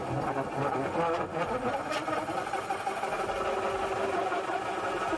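WORX cordless drill running steadily under load, driving a hole saw through the wooden cabinet wall to cut a round vent hole.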